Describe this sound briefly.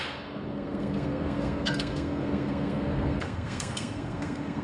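Cordless drill running steadily at the tractor's battery, undoing the fastening of a cord.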